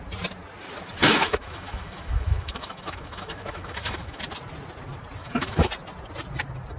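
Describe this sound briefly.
Footsteps on gravel and scattered clicks and knocks of a hose being coupled to an electric pressure washer and gear being handled.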